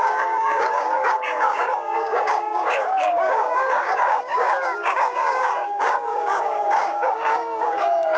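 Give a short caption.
A pack of dogs howling together: many long, overlapping howls at different pitches, with short barks and yips scattered through them.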